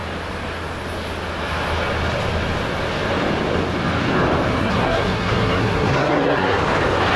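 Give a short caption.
Jet engines of a Boeing 737-800 at takeoff power during the takeoff roll.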